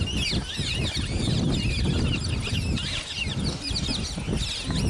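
Many birds chirping and twittering in quick, short calls, over an uneven low rumble.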